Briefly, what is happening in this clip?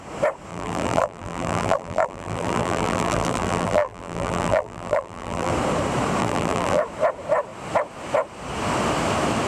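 American Eskimo dog barking in short clusters of a few sharp barks.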